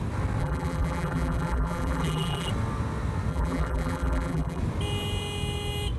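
Hero Xtreme 125R's 124.7 cc single-cylinder engine running under way in third gear, with heavy wind rush over it. A horn beeps twice: briefly about two seconds in, then longer about five seconds in.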